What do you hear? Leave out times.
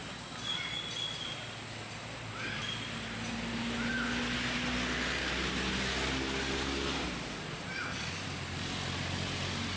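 A motor vehicle passing on a road.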